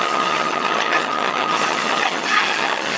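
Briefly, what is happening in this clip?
Sawmill log-infeed machinery running: chain conveyors and rollers carrying logs, making a steady loud clatter with logs knocking against the steel.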